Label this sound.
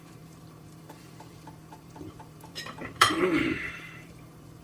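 cookware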